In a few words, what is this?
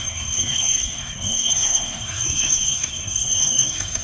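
insect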